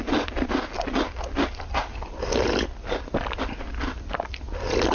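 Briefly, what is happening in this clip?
Close-miked biting, crunching and chewing of crisp black-sesame taosu (Chinese shortbread) cookies dipped in coconut milk.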